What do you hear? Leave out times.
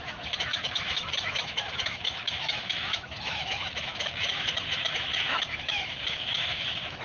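Cormorant chicks at the nest giving a rattling begging chatter: fast trains of sharp clicks in repeated bursts over a steady hoarse hiss.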